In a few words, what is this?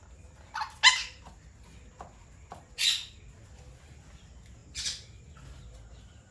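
parakeet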